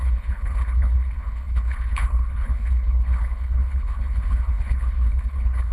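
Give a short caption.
Off-road 4x4 driving over a rough dirt track, heard as a steady low rumble of engine and wind on a bonnet-mounted camera.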